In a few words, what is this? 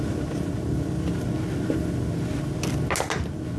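clicks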